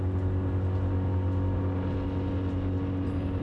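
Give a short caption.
Outboard motor running steadily at cruising speed, pushing an aluminium dinghy across open water, with the rush of water along the hull beneath it.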